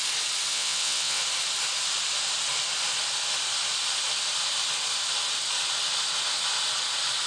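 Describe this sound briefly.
Air plasma cutter cutting a hole through the stainless steel wall of a brew kettle: a steady hiss of the plasma arc and air over a steady hum.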